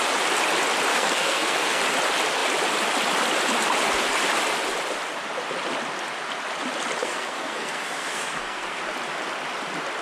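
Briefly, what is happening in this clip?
Shallow winter trout stream flowing over its rocky bed, a steady rush of running water.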